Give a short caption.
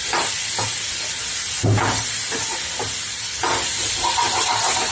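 Chopped green beans sizzling in hot oil in a steel kadai while a metal spoon stirs them. The spoon scrapes and knocks against the pan at irregular moments over a steady hiss.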